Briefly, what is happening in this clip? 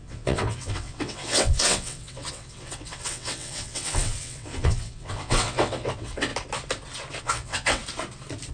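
Foil trading card packs handled and stacked on a table: irregular crinkling of the wrappers with taps and knocks as the packs are set down.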